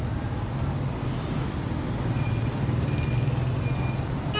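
Street traffic with a motor vehicle's engine rumbling steadily, growing louder through the middle, a few faint short high beeps, and a brief horn toot near the end.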